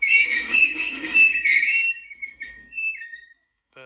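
A loud, high whistling sound with a rough noisy layer beneath, pulsing a few times over about two seconds, then trailing off in fainter high notes and stopping about three and a half seconds in.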